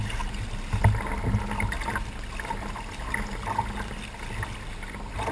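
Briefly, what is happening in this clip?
Water rushing and splashing along the hull of a Hobie Adventure Island sailing kayak moving under sail, with an uneven low wind rumble on the microphone.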